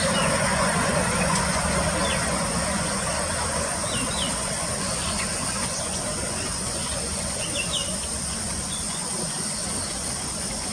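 Jet airliner's engines running as it rolls away down the runway after landing: a steady, distant low sound fading slowly. A steady high hiss and a few short chirps sit over it.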